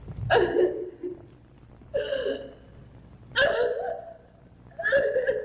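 A woman's short gasping sobs, four of them about a second and a half apart, without words.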